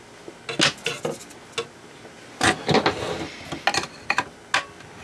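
Irregular sharp clicks and light knocks of hard plastic parts being handled as a hand mixer's housing is taken apart, the loudest about half a second in.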